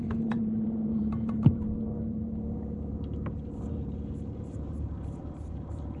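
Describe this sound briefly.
Steady low hum of a boat's electric trolling motor at slow trolling speed.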